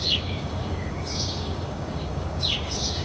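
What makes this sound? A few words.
songbird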